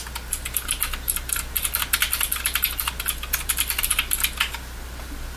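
Typing on a computer keyboard: a quick, uneven run of key clicks that stops about four and a half seconds in.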